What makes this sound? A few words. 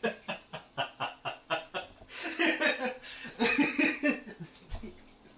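laughter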